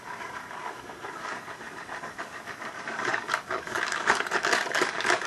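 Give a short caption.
Plastic bag of shredded Italian-style cheese crinkling and crackling as it is shaken out over the pan.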